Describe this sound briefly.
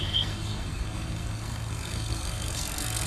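Outdoor ambience.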